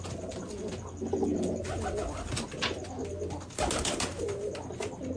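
Domestic pigeons cooing, with a short flurry of loud wing flaps about three and a half seconds in as a white pigeon takes off.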